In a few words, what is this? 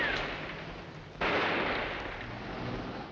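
gunshot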